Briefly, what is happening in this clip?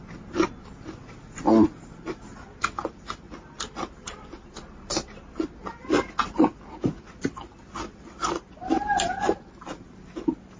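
Close-miked eating sounds of a person eating rice and pork curry by hand: wet chewing, lip-smacks and mouth clicks.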